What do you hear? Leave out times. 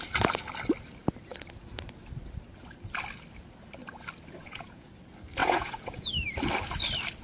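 A freshly caught rohu flapping and splashing in the shallow pond water as it is handled and put into a mesh keep net, with irregular splashes, drips and knocks. Scattered bird chirps are heard.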